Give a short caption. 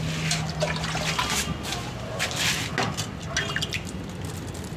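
Scattered drips and small ticks as water is sprinkled by hand onto grain in a metal pan, a few sharper drops standing out now and then.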